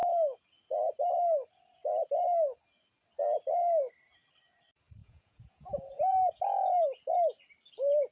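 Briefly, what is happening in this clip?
Spotted dove (tekukur) cooing: repeated rolling coos in phrases.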